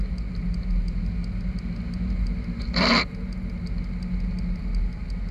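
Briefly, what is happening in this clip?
Jeep engine running steadily with tyre and road noise on a wet road, heard from a hood-mounted camera.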